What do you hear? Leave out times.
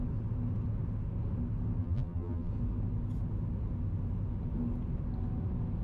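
Steady engine drone and tyre and road rumble heard from inside a moving car's cabin.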